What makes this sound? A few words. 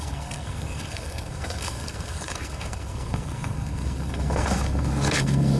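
plastic pot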